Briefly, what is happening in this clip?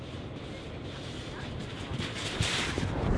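Outdoor rushing noise of wind buffeting the microphone.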